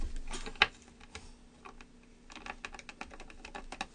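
Phillips screwdriver turned by hand, driving a screw through a plastic skateboard rail into the wooden deck: faint, irregular small clicks and ticks as the bit works in the screw head, with a sharp click about a second in.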